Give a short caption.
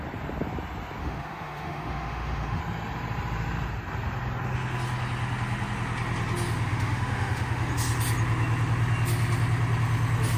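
A 1992 Seagrave fire engine's diesel engine running hard as the engine pulls out and away.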